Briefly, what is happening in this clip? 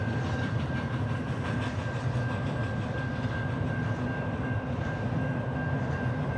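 CN double-stack intermodal freight train rolling past at a level crossing: a steady rumble with the clickety-clack of its wheels on the rails.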